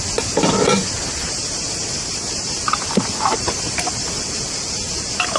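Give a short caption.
Glass jars, a metal ladle and spoons clinking and knocking on a table now and then, a few of the clinks sharp and loud. Behind them runs a steady, high-pitched chorus of insects.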